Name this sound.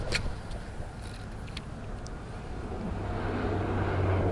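vehicle engine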